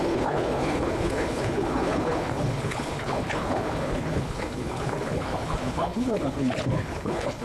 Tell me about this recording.
Paddeling with a canoo in Hamburg